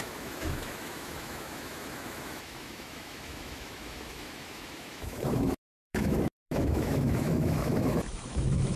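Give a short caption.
Thunderstorm at night: steady rain with a low rumble of thunder.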